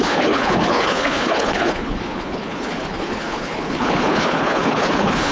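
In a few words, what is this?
river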